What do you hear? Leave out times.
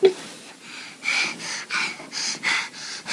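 Heavy, rhythmic breathing close to the microphone.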